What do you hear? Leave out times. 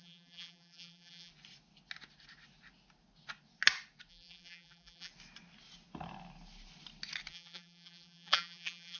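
Hands working over a car's plastic window-switch panel: scratching and rubbing, broken by many scattered sharp clicks of plastic parts. A faint steady low hum runs underneath.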